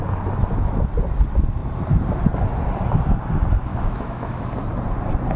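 Wind buffeting the microphone in irregular gusts, over a steady low hum.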